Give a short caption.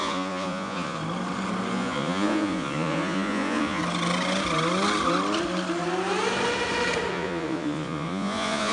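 Sport bike engine revved up and down over and over.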